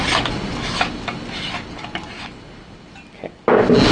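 Handling noise: light clicks and plastic rustling as a small microscope camera and its adapter are handled, dying away after about a second into a gap of near silence, with a few sharper clicks and rustles returning near the end.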